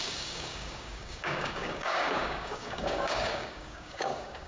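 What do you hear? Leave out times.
Metal rigging hardware on ZSOUND LA110S speaker cabinets clicking and knocking as link bars and locking pins are fitted between the stacked boxes by hand.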